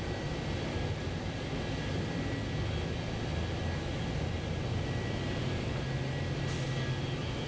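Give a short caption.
MD-82 airliner's Pratt & Whitney JT8D jet engines idling: a steady rushing noise with a high, even whine.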